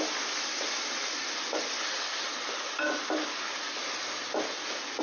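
Cubed potatoes and sliced onion sizzling in hot sunflower oil in a metal pot, stirred with a spatula that knocks and scrapes against the pot a handful of times.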